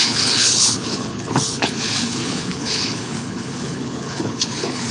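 Tata Punch's 1.2-litre three-cylinder petrol engine and road noise heard from inside the cabin while driving: a steady low hum over a hiss, with a few brief sharp clicks.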